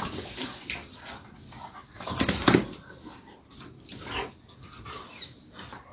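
Doberman playing roughly with a chew toy on a tiled floor: scuffling, with many short clicks and knocks. The loudest moment is a cluster of scuffling about two seconds in.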